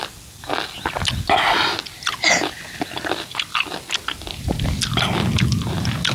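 A person chewing a mouthful of peeled lemon up close, with many short wet clicks and smacks of the mouth.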